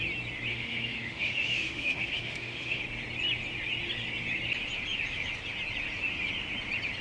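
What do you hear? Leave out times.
Songbirds calling in a dense, unbroken chorus of chirps and chatter, many birds at once; the flock includes American robins.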